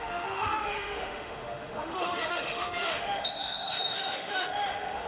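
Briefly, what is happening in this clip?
Voices shouting across a wrestling hall, typical of coaches calling to the wrestlers from mat-side, over a steady hum.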